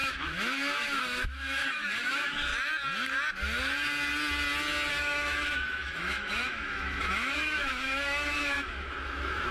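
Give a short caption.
Onboard sound of an Arctic Cat race snowmobile's two-stroke engine under racing throttle.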